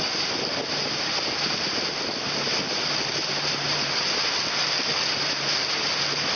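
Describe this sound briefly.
Wind rushing steadily across the microphone over open water, with waves lapping.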